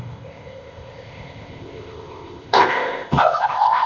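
A sudden loud burst of noise about three seconds in, followed by men's voices yelling.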